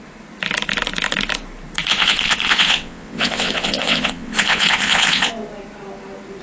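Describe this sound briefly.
Mechanical keyboard typing: a gasket-mount 75% board with an aluminium plate, lubed Tealios V2 linear switches and NK Silk Yellow switches under GMK doubleshot ABS keycaps, typed in about ten short, fast bursts of keystrokes with brief pauses between them.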